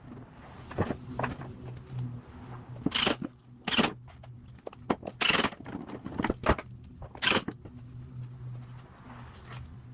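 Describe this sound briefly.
Steel bar clamps being handled and taken off a wooden tool chest: a series of sharp metallic clacks and rattles.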